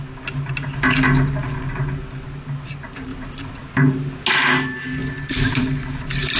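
Metallic clicks and clacks from an AR-15 rifle being handled as a 300 Blackout dummy round is loaded into its action. There are about six sharp, irregularly spaced knocks, the loudest near the end.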